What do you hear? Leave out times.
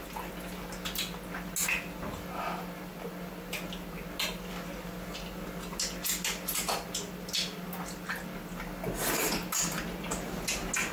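Wet eating sounds of fufu and okro soup eaten by hand: scattered, irregular smacks, squishes and lip clicks over a faint steady low hum.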